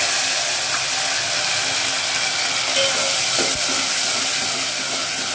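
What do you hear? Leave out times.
Chopped tomatoes sizzling in hot oil with cumin and green chilli in a steel pot, the sizzle setting in at once as they hit the oil and easing a little as a steel ladle stirs them.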